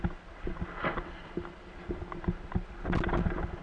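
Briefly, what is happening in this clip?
Windsurf board planing over choppy water.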